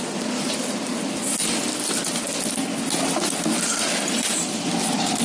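Plastic basket-weaving wire being handled and knotted: irregular rustling with scattered small clicks and scrapes as the stiff strands rub and snap against each other.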